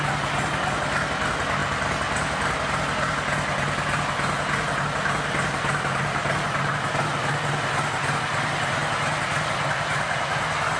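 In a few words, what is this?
motorcycle engine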